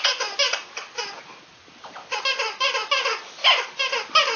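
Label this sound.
squeaky toy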